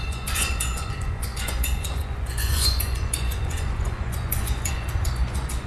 Faulerbad, Hallenbad, und Kunst auf der Liegewiese im Faulerbad